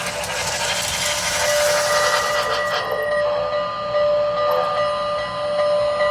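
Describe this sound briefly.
MTH Rail King O-gauge steam locomotive's onboard sound system, heard through its small speaker.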